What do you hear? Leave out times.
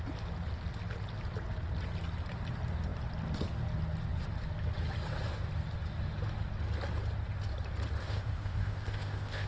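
Shallow creek water running over stones and debris, with wind rumbling on the microphone.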